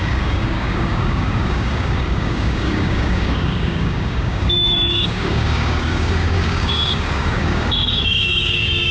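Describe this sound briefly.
Dense road traffic of cars, motor scooters, motorcycles and auto-rickshaws running past in a steady rumble.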